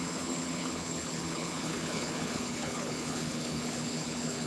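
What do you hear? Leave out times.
Twin turboprop engines of a DHC-6 Twin Otter floatplane heard from inside the cockpit, running steadily.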